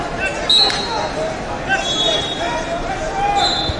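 Short, shrill referee whistle blasts from the wrestling mats, three of them, the loudest coming with a sharp hit just under a second in, over the shouting of coaches and spectators in a large, echoing gym hall.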